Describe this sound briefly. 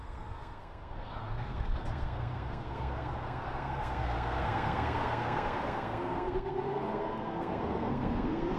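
Supercar engines accelerating hard along a city street, their pitch climbing sharply through the revs several times.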